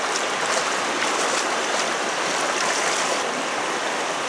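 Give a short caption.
Swollen, muddy river rushing steadily past the bank, with a few brief splashes as someone wades and works a woven scoop basket in the water.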